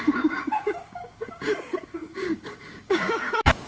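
A person laughing in short, broken giggles. A sharp click comes near the end, and then only faint hiss.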